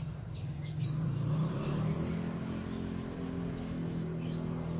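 A steady low engine hum, with a few faint light clicks of two pairs of pliers twisting a copper wire splice tight.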